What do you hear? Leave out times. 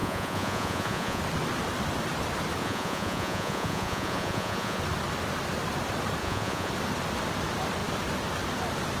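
A rocky stream cascading over boulders: a steady rush and splash of white water that holds even throughout.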